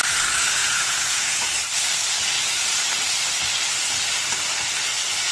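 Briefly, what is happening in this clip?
Tomatoes, onions and green chillies sizzling in hot oil in a pressure cooker base.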